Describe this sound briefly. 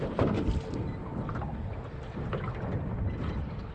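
Choppy water slapping irregularly against the hull of a small open fishing boat, with wind buffeting the microphone.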